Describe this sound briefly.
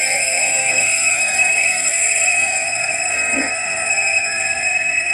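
Steady high-pitched whine of a jet airliner's turbine on the apron, over a rushing noise.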